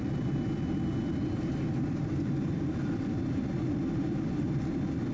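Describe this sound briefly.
Boeing 767 cabin noise from just ahead of a General Electric CF6 turbofan: a steady engine and airflow drone.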